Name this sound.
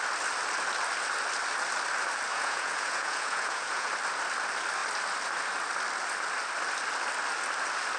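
audience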